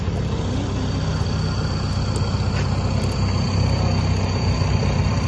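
Mahindra Thar engine running steadily as the SUV drives across grass, a low even drone.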